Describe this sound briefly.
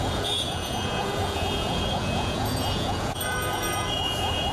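Busy street crowd: many people talking over road traffic, with vehicle horns honking in short, repeated toots throughout.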